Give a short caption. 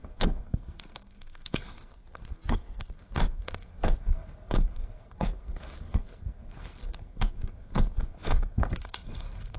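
Gold metallic clear-glue slime being squeezed, stretched and folded by hand close to the microphone. It gives an irregular run of sticky pops and clicks, with louder bunches now and then.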